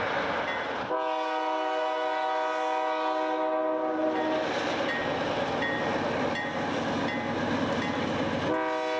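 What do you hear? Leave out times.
Canadian National freight train's diesel locomotives approaching and passing, sounding two long horn blasts.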